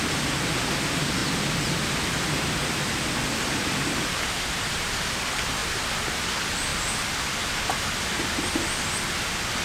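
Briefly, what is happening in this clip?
Steady rushing water noise.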